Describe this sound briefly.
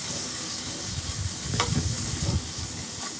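Onion-tomato masala sizzling in oil in a nonstick frying pan, a steady hiss. A spatula stirs it, with short scrapes and taps against the pan throughout.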